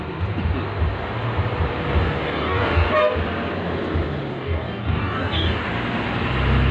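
Road traffic going by close to an open-fronted shop, with a short vehicle horn toot around the middle and a heavier vehicle's low rumble swelling near the end.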